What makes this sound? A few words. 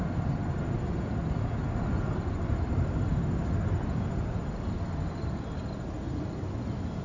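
jet engine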